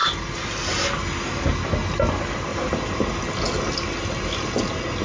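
A short rush of water run into a cooking pot at the very start, then faint clinks and small knocks of handling the pot over a low hiss.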